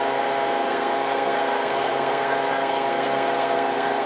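Steady hum and hiss of background room and recording noise, unchanging throughout, with no distinct sounds in it.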